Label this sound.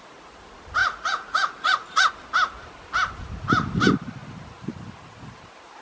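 crow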